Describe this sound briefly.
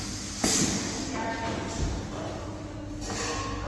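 Pneumatic piston filling machine cycling: sudden hisses of compressed air from its valves, several times, over a steady low hum.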